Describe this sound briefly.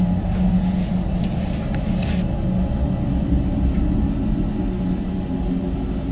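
A low, steady rumbling drone.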